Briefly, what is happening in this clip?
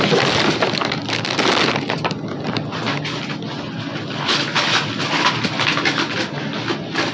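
Packaging being handled and opened by hand: irregular crinkling and rustling with many scattered clicks and knocks.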